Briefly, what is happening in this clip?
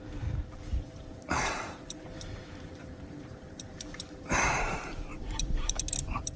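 Wind rumbling on the microphone and water slapping against a kayak hull, with a run of small clicks from the spinning reel and rod and several short hard breaths from an angler straining against a hooked tarpon.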